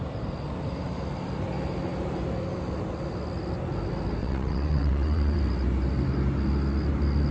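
Engine of a 2020 Toyota Prius, a 1.8-litre four-cylinder, running with a low, steady rumble and hum that grows louder about four seconds in.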